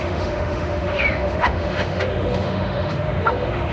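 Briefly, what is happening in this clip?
A small flock of backyard hens clucking and giving short, falling chirping calls at irregular intervals while they forage, over a steady low hum.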